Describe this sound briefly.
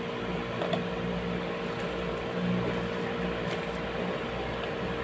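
Steady low hum with an even hiss, like a fan or other small motor running in the room.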